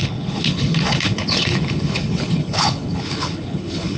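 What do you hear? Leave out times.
Hands rubbing and kneading a crumbly mixture of powdered milk, ghee and water in a steel plate: soft rustling with light clicks and taps. A bird calls in the background a few times with short falling whistles.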